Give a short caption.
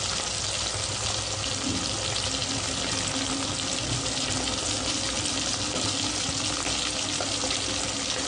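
Masala-coated lady fish pieces shallow-frying in hot oil in a kadai: a steady crackling sizzle. A few sharper clicks come through as metal tongs turn the pieces.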